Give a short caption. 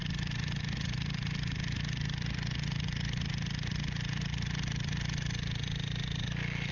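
Toolman LT5105 electric jackhammer (14 amp, 2200 watt demolition hammer) chiselling into old rebar-reinforced concrete, hammering continuously without a break.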